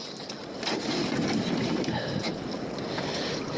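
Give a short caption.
Lobster pot being handled with rubber gloves.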